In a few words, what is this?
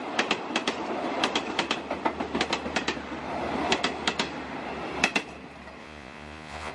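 train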